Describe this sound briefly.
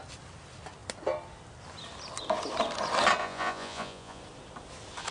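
Small birds singing in short runs of repeated high chirps, among scattered clinks and knocks of metal camp cookware. There are liquid sounds of noodle soup in a steel pot on a portable gas stove.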